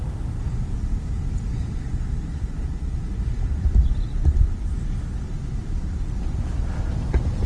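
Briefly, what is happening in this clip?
Low, steady rumble of wind and handling on the microphone outdoors.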